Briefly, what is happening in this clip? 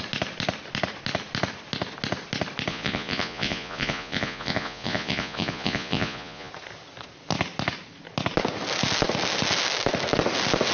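Lesli King of Siberia 120-shot firework display box (a multi-shot cake) firing.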